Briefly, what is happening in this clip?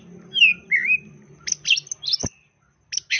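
Long-tailed shrike (cendet) singing: a long, fast run of scratchy chattering notes, full of phrases mimicked from other birds.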